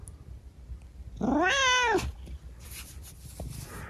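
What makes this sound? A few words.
cat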